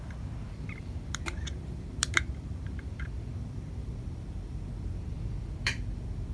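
Sharp plastic clicks of a remote control's buttons being pressed to work a box fan: a few light ones about a second in, a louder pair around two seconds in, and one more about five and a half seconds in.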